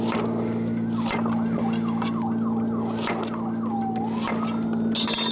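Kitchen knife chopping potatoes on a cutting board: single sharp knocks every second or two, then a quick run of chops near the end. Behind them an emergency-vehicle siren wails, switching to a fast yelp for a couple of seconds, over a steady low hum.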